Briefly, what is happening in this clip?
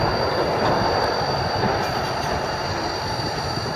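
Irish Rail 071 class locomotive's EMD diesel engine running as it moves slowly over curved yard trackwork.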